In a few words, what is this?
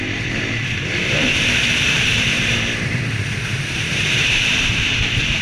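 dirt bike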